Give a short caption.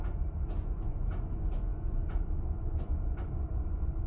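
Steady deep rumble of a fishing trawler's engines and deck machinery, with scattered sharp knocks and clanks as the trawl net is hauled up the stern ramp through washing waves.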